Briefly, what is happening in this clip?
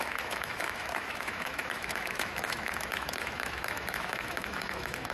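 Audience applauding in a gym, with many sharp individual hand claps standing out close by.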